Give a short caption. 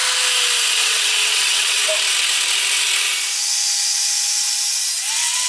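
Electric angle grinder with a cutoff disc cutting through steel motor mounts welded to a thin-walled bicycle frame, a loud grinding hiss over the motor's whine. The whine's pitch sags and recovers as the disc loads up in the metal.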